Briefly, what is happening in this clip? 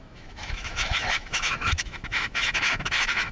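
Close rubbing and scraping against the camera and microphone, with many small knocks and crackles.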